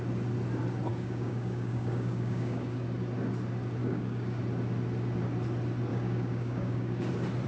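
Steady low mechanical hum: a deep, unchanging drone with fainter tones stacked above it, starting suddenly and holding level throughout.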